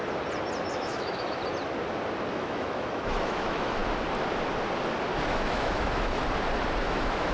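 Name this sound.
river rapids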